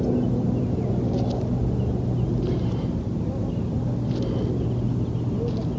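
Steady low mechanical hum and rumble, like traffic or an idling engine, with a few short bird chirps over it every second or two.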